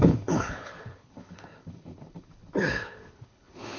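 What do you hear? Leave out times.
A man straining on an adjustable wrench to break a gas valve's threaded joint loose from a furnace burner manifold: a few light metal clicks of the wrench.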